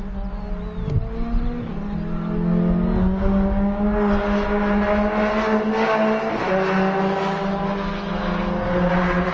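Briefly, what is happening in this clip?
BTCC Vauxhall Astra touring car's turbocharged 2-litre four-cylinder engine accelerating hard through the gears. The pitch climbs in each gear and drops sharply at each of several upshifts.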